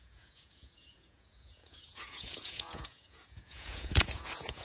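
A dog nosing right up to the microphone, its breathing and movement heard close after a quiet first two seconds, with one sharp knock about four seconds in as it bumps the phone.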